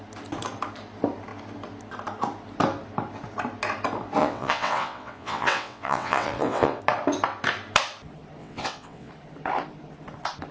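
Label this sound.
metal clanking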